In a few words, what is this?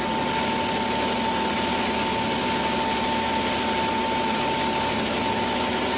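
diesel locomotive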